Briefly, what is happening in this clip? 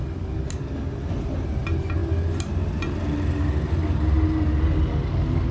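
Hand shears snipping through leather: scattered sharp clicks of the blades closing at irregular intervals, over a loud, steady low rumble.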